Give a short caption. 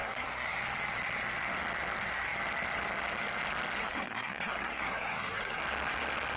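Suzuki V-Strom adventure motorcycle riding steadily on a gravel road: engine running at an even pace under a constant rush of wind and tyre noise.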